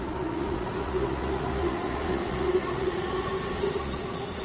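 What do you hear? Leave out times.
Keihan electric commuter train running through the station, its motors giving a steady whine over a low rumble.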